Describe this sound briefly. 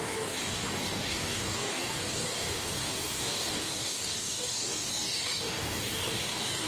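Freight train of covered hopper cars rolling steadily through a curve, the wheels squealing against the rail over a continuous rumble.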